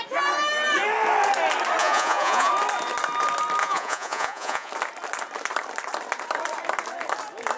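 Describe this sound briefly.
Small crowd of spectators cheering and shouting after a goal in an Australian rules football match, with a burst of clapping.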